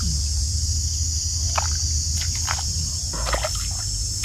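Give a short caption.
Irregular splashing and sloshing of feet wading through shallow water and mud in a flooded rice paddy, over a steady high-pitched insect drone.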